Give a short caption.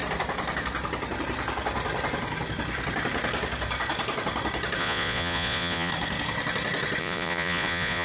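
Construction machinery engine running steadily with a rapid, even clatter and a wavering whine over it.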